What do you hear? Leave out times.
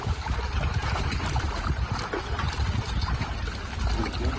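Shallow pond water sloshing and splashing in small, irregular strokes as a fine-mesh fishing net is gathered and lifted by hand in the water.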